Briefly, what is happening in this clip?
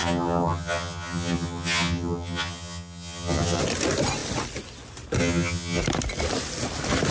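Plastic trash bags rustling and crinkling as they are pulled and shifted inside a wheeled garbage bin, with irregular knocks against the bin.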